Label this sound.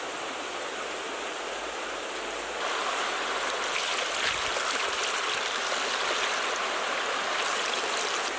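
pouring water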